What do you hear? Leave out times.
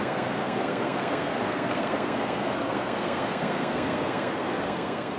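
Steady rushing roar of the 80-metre Arenal waterfall.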